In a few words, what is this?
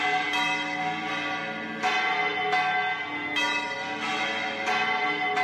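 church bell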